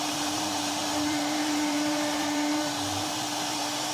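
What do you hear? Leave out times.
CNC router spindle running at speed and cutting circles into a wood board.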